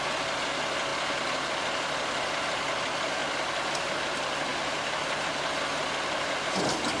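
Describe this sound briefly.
Diesel garbage truck idling, with a few knocks as cans are banged into the front hopper.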